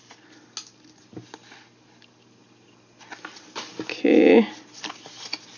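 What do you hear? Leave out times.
Foil booster-pack wrapper crinkling as the trading cards are slid out.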